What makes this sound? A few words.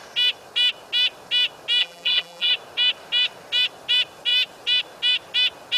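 nuthatch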